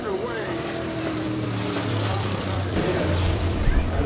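Dirt late model race car V8 engine running at low speed, with a steady low note that grows louder about halfway through as the car draws nearer. A faint voice is heard briefly at the start.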